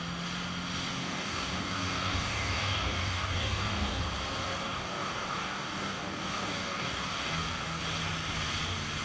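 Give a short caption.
Kawasaki jet ski engine running under way.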